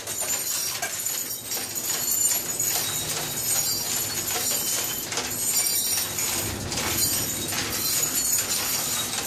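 Scrap iron clinking and clattering as it is scraped and raked out with a metal bar. A steady hum of running factory machinery sits under it.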